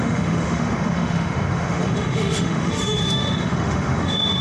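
Steady road traffic noise from nearby vehicles, with short faint high tones a few times in the second half.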